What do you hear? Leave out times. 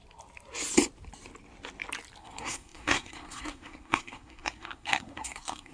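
Close-miked eating sounds: chewing and crunching on spicy cold noodles and dumplings, with many quick wet mouth clicks.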